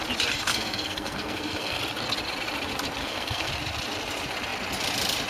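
Raspberry Pi Cat wheeled robot driving over a metal drain grating, its wheels and caster rattling steadily on the grate bars along with its drive motors, with a sharp click near the end.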